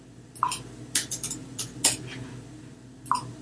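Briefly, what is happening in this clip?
A few faint, scattered clicks from a computer mouse and keyboard while model sizes are typed in and dragged, with a couple of small mouth noises close to the microphone.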